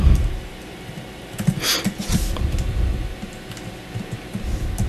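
Computer keyboard typing: a few scattered, irregular key clicks as a line of code is finished.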